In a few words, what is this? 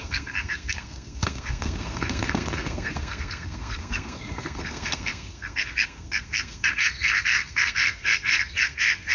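duck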